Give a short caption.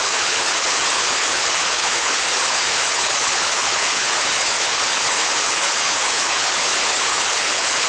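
River water running over stones and cobbles: a steady, even rush.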